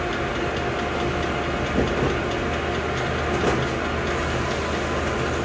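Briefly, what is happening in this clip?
Colour photocopier running with a steady hum while it goes through its image-stabilising cycle before a copy comes out, with a couple of soft clicks from inside the machine.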